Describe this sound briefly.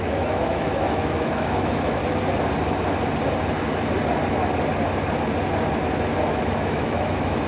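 Hitachi diesel-electric locomotive No. 4512 arriving with its passenger train and rolling slowly past.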